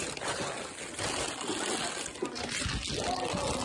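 Rustling and crinkling handling noise, with scattered short crackles, from gift wrap and fabric being moved about, with indistinct voices in the background.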